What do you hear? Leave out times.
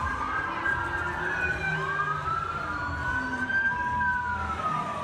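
Several sirens wailing over a deep rumble, their rising and falling wails overlapping, played through a club's sound system as a show soundtrack.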